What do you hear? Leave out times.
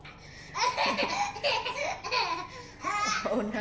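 A baby laughing, with a woman laughing along, in two runs of quick bursts with a short pause between them.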